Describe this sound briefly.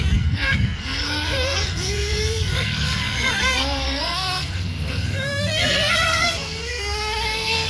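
Several nitro RC cars' small glow engines racing, their high-pitched whine rising and falling again and again as they accelerate, lift off for corners and pass by.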